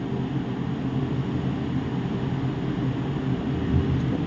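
Steady low hum with a faint hiss, the room's background noise, and a soft low bump about four seconds in.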